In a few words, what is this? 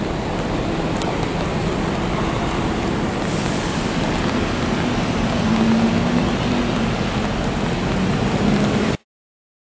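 rain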